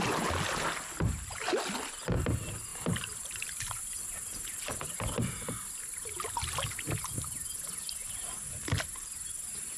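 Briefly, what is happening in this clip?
Kayak paddling: double-bladed paddle strokes dipping and splashing in the river.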